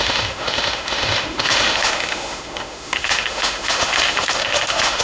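Airsoft guns firing: rapid, sharp mechanical clicks of electric gearbox rifles in short bursts, sparse at first and coming thick and fast in the second half.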